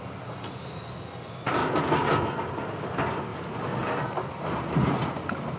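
Cat 329E excavator's diesel engine running under load as its bucket digs into concrete rubble. From about one and a half seconds in, broken concrete clatters and grinds against the steel bucket, with sharp knocks scattered through the rest.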